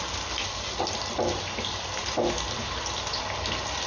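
Green bell pepper (capsicum) pieces sizzling in oil in a nonstick frying pan as they are lightly sautéed, with two short, louder strokes of the spatula stirring them about one and a half and two and a half seconds in.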